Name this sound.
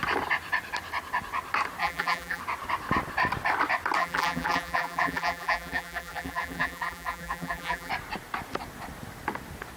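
dog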